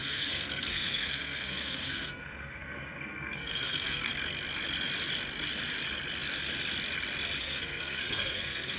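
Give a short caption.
Grinding wheel of a manual cutter grinder sharpening the teeth of a gear-cutting hob.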